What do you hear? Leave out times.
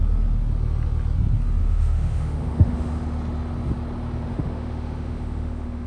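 Carrier Sentry heat pump outdoor unit running in cooling mode.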